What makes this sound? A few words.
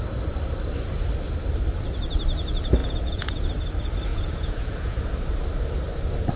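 insects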